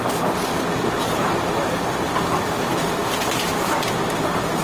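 A steady background hum and hiss, with a few faint scrapes and light taps as a chef's knife slices along a raw trout fillet on a towel-covered board.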